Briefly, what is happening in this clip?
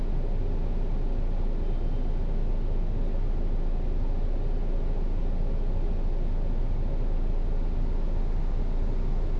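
Steady low hum of a bus standing still with its engine idling, heard from inside the cabin, with faint steady tones over it and no change throughout.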